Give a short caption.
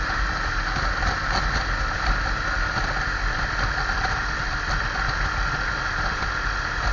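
Junak motorcycle riding at steady road speed: wind rushing over the camera with the engine running steadily underneath.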